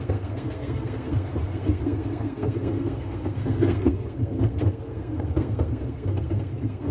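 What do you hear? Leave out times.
12¼-inch-gauge miniature steam railway train running along the track, heard from a moving carriage: a steady low rumble of wheels on rail.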